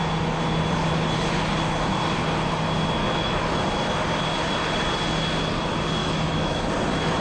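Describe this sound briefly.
Airliner jet engines running steadily: a broad rush with a high whine and a low hum.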